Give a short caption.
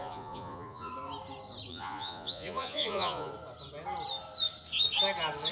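Several caged double-collared seedeaters (coleiros) singing against one another, their quick, overlapping chirping phrases continuing throughout.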